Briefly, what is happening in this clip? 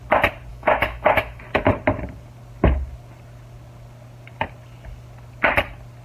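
Pneumatic staple gun firing staples one at a time through a motorcycle seat cover into the plastic seat pan: about two dozen sharp shots at irregular intervals, some in quick pairs. A low steady hum runs underneath.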